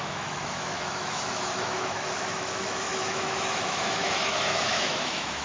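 Steady rushing noise of road traffic, with a faint held tone through the middle.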